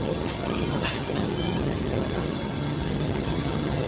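Steam-hauled passenger train pulling out past the platform: a steady rolling rumble of the coaches' wheels on the rail, with hissing steam and a thin, high wheel squeal over it.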